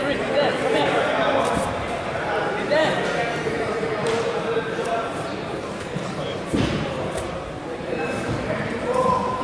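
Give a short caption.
Voices calling out and talking, echoing in a large sports hall, with a few scattered thuds.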